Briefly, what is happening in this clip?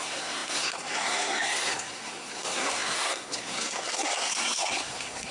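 Spinning reel being cranked in irregular rasping spells as a hooked pike is reeled in.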